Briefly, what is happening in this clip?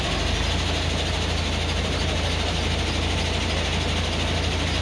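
JCB backhoe loader's diesel engine running steadily under load while the backhoe digs sand.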